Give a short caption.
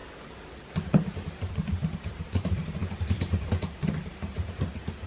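Rapid typing on a computer keyboard, in two long runs with a short pause between them and a couple of sharper, louder keystrokes.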